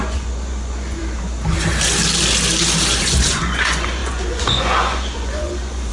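Kitchen faucet running into the sink for about two seconds, starting about one and a half seconds in, then turned off, followed by a few light clicks.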